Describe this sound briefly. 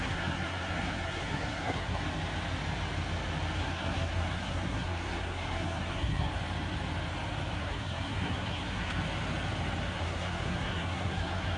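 8.1-litre Vortec V8 gasoline engine of a Chevrolet Kodiak C4500 truck idling steadily with a low, even hum.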